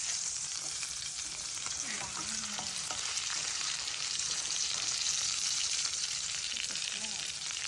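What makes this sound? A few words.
frying steak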